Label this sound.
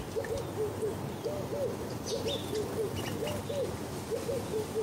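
dove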